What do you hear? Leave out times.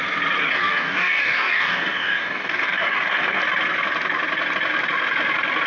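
Class 37 diesel engine sound from a Loksound 4 DCC sound decoder, played through a small EM1 speaker in the fuel tanks of a Bachmann OO-gauge model. The engine runs steadily and sounds thin, without deep bass.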